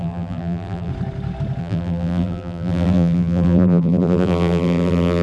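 Can-Am Outlander 850 ATV's V-twin engine revving with its wheels spinning in deep mud, the machine stuck. It runs lower and uneven at first, then climbs sharply about halfway through and holds at high revs.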